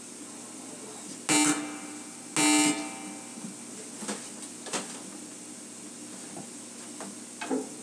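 Two short, loud electric guitar chord stabs about a second apart, the second a little longer, followed by a few faint clicks and string noises over a steady low amplifier hum.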